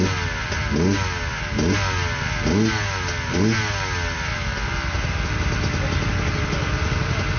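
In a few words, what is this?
motorcycle engine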